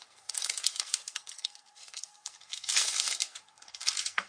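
Clear plastic packaging crinkling in several bursts as a pad of patterned scrapbook paper is pulled out of its cellophane sleeve and handled, with a sharp click near the end.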